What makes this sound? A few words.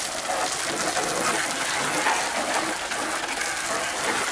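hose spray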